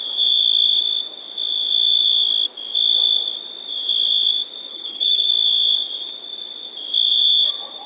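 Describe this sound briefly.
Cricket chirping.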